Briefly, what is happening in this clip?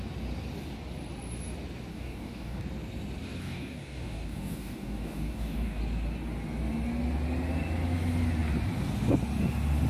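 City bus engines pulling away from a terminal.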